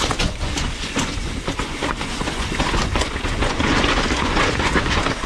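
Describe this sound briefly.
Mountain bike riding down a rooty singletrack, heard through a GoPro Hero10's microphone: a steady rumble of wind buffeting and tyres on dirt, with frequent knocks and rattles as the bike hits roots.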